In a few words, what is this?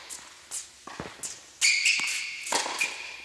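tennis racket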